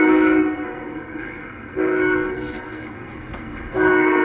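Union Pacific locomotive's five-chime Nathan K5HL air horn sounding a grade-crossing pattern. A blast ends under a second in, a short blast comes about two seconds in, and a long blast begins about four seconds in, heard through a computer's speakers from a live webcam feed.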